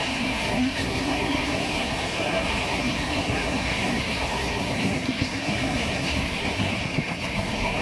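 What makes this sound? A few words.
train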